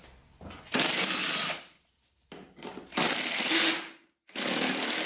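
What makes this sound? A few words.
cordless drill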